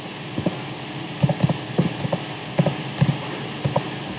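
Computer keyboard keys tapped one after another as a word is typed: a run of faint, irregular clicks.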